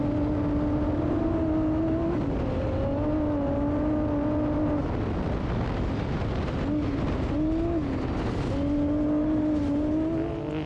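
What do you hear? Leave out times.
Honda Ridgeline trophy truck's twin-turbo V6 engine at full throttle, mostly heard from inside the cab.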